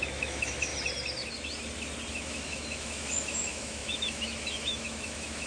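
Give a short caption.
Tractor diesel engine running steadily at a knocking idle while driving a small grain machine through its rear shaft.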